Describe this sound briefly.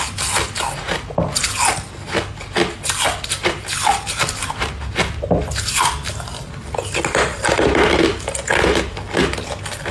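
Ice being bitten and chewed: a dense, irregular run of crisp crunches.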